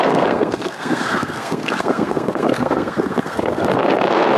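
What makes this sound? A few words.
geese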